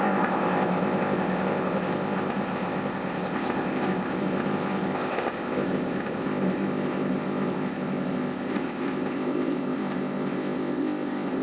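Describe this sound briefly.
Radio-controlled model airplane's small engine running steadily in flight, heard from on board over a rush of air, its pitch dipping slightly a few times.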